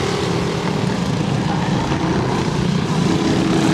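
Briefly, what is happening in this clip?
A pack of 13 hp four-stroke kart engines racing by at full throttle.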